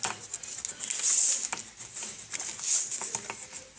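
Coloured pencil scratching on notebook paper in short strokes, with light taps and clicks of the pencil and page.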